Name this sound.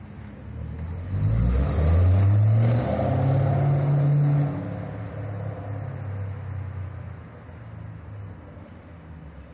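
car engine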